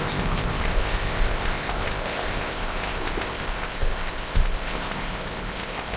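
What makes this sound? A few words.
boat wake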